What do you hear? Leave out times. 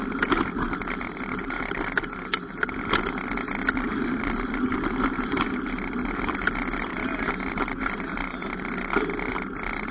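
Mountain bike being ridden on a trail: a steady rushing ride noise with frequent small clicks and rattles throughout.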